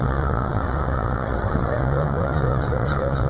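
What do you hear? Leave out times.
A large flock of crows cawing as they fly over, many calls overlapping into a continuous chorus.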